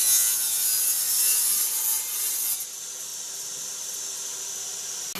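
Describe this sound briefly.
A tool cutting or abrading doussie hardwood.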